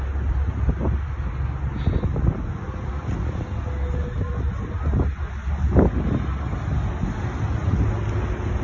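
Wind rumbling on a handheld phone's microphone outdoors, with a few short knocks scattered through, the loudest about five and a half seconds in.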